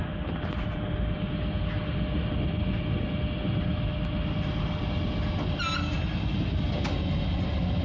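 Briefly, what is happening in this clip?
A 6.7-litre Cummins six-cylinder diesel engine running steadily.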